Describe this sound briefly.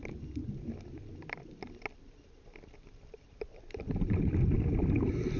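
Scuba diver's exhaled breath bubbling out of the regulator underwater.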